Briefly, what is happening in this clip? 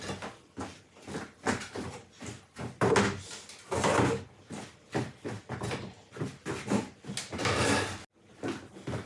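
Tidying and rearranging sounds in a small room.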